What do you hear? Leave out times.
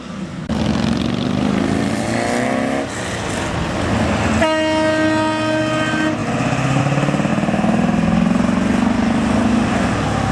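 Custom cars and hot rods pulling away one after another, their engines revving up and falling back as each accelerates past.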